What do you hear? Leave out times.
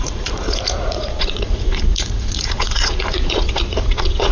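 Close-miked crunching bites and chewing of a fried, breaded cheese pizza stick, with many crisp crackles.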